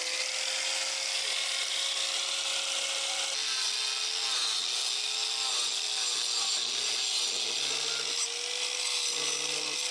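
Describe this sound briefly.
Handheld power tool cutting a grout line into the cement mud of a faux rock panel.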